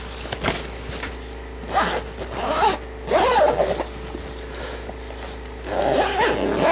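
Zipper on a camera bag being pulled in three separate strokes, with the rustle of the bag's fabric.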